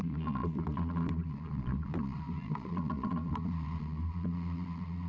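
Sound of a historic 18-foot skiff sailing fast: wind buffeting the mast-top microphone in a steady low rumble over rushing water, with many sharp clicks and knocks from the boat.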